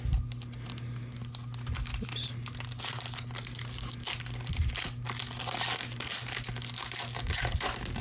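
Foil wrapper of a Panini Prestige football card pack being torn open and crinkled by hand: a fast run of sharp crackles that starts about one and a half seconds in, is densest in the middle and thins out near the end.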